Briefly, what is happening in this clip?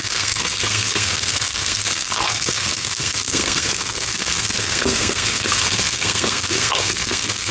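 Food sizzling on a hot tabletop stone grill, a steady crackle throughout, with scattered soft knocks and clicks from cutlery and handling of the food.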